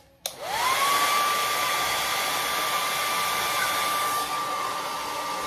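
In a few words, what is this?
hair dryer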